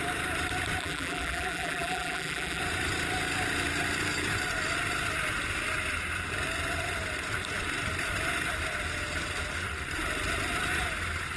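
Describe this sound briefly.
Go-kart engine heard from an onboard camera, its pitch rising and falling in long sweeps as the throttle opens and closes through the corners, under a steady hiss.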